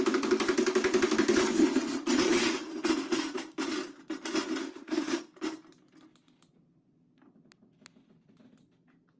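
A loud, rapid, even rattle that breaks into stuttering bursts about two seconds in and stops about six seconds in, leaving a few faint clicks.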